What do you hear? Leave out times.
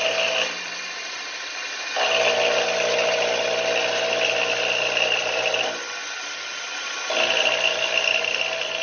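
Enshu milling machine running through repeated cutting cycles.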